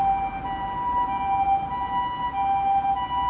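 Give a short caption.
Japanese ambulance siren sounding its two-tone hi-lo 'pee-po' call, a higher and a lower tone taking turns at an even pace, growing louder as the ambulance approaches.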